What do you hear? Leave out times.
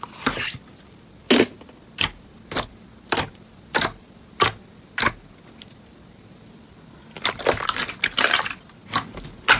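Hands kneading and pressing slime, crackling and popping as air pockets burst under the fingers. Dense crackling for roughly the first two-thirds.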